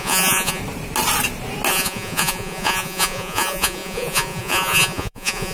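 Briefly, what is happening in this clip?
A spoon and plate clinking and scraping against a glass mixing bowl as chopped vegetables are scraped in and the batter is stirred. The clicks and knocks are scattered and irregular.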